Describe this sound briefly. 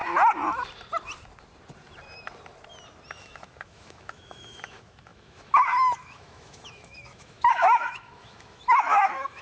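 German shepherd puppy barking in short, loud bursts.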